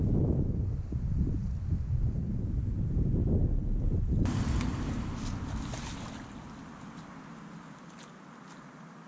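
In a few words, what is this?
wind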